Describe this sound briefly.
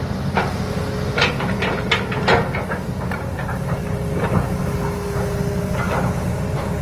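Kobelco and Hitachi crawler excavators digging a mud trench: diesel engines running steadily under load, with a faint whine that comes and goes.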